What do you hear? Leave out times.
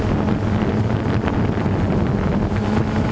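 Quadcopter drone's electric motors and propellers humming steadily, the pitch wavering a little as it manoeuvres, with wind buffeting the microphone.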